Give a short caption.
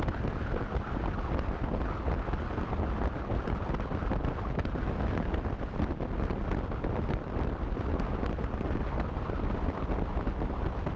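Steady, loud wind buffeting the microphone on a Suzuki Bandit motorcycle ridden at about 100–110 km/h, with the bike's running and road noise underneath.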